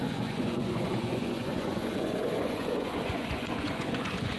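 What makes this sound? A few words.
model train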